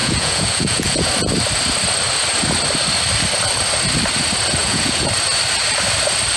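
Steady outdoor hiss with an even high-pitched drone, and a few faint clicks about half a second in from hands handling wire connectors at the junction box.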